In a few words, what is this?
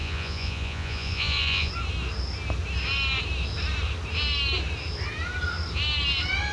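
bird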